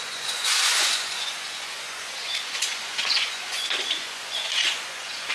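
Sparse soft clicks and rustles from a kitten moving about and eating from a plastic food bowl, over a quiet outdoor background. The loudest rustle comes about half a second in, and single clicks follow every second or so.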